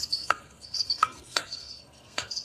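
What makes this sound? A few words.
bicycle pump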